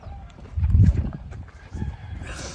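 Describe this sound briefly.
A horse eating apple pieces from a steel bowl held to its muzzle.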